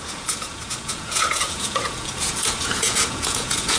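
Light, scattered clicks and soft rustles of patterned paper being pressed and smoothed by hand around a small paper cup, the freshly glued cover tapped into place.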